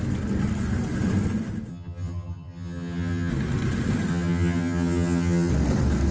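Drive motor and tracks of a homemade tracked Wall-E robot running as it rolls along, a steady mechanical hum that dips briefly about two seconds in and then comes back.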